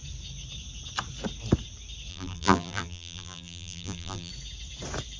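Steady high-pitched insect chorus, with a handful of short knocks and scrapes from a knife and fish being handled on a plastic cooler lid. The loudest knock comes about two and a half seconds in.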